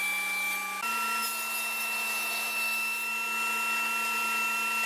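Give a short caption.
Table saw ripping beech boards into planks.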